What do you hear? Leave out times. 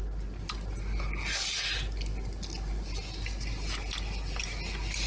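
Close-up mouth sounds of a person chewing a mouthful of quesadilla: scattered small wet clicks and smacks.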